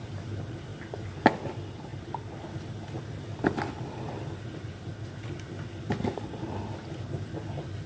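Kitchen handling noises: three sharp knocks a couple of seconds apart over a steady low hum.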